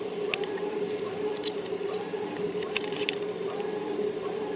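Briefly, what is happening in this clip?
Clear acrylic eyelash boxes being handled.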